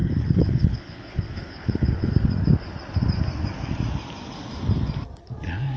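Wind buffeting the microphone in irregular low gusts, over a faint, steady, high-pitched pulsing whine. The sound cuts out briefly near the end.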